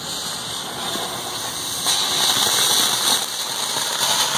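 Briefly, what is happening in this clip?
Colour Stars ground fountain firework by Boomer Fireworks spraying sparks.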